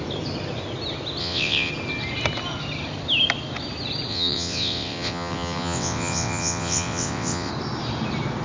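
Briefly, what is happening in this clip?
Songbirds singing in spring woodland.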